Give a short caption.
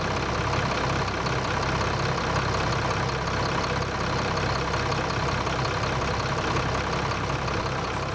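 Mercedes-Benz 1728 truck's diesel engine idling steadily, heard close up at the engine.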